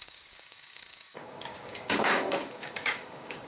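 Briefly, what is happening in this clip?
Light clicks and knocks of a screwdriver, screws and 3D-printed plastic parts as a motor is unscrewed and taken out of its back plate.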